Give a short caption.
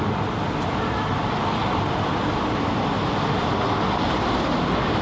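Common gull (Larus canus) calling in flight.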